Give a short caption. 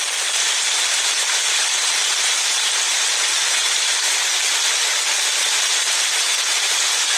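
Steady rain falling: an even hiss with no breaks or separate drops standing out.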